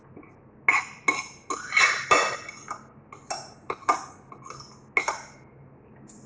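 Metal spoon and fork clinking and scraping against a dinner plate. The clinks come in a quick irregular run, most of them in the first half, then thin out.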